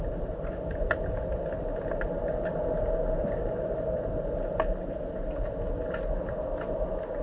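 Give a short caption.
Underwater sound picked up by a submerged camera.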